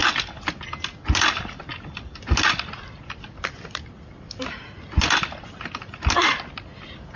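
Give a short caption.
Yamaha TT-R125 four-stroke single being kick-started over and over.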